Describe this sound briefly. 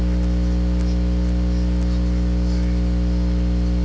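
Steady electrical mains hum, a low buzz with a stack of overtones that does not change, with a few faint ticks here and there.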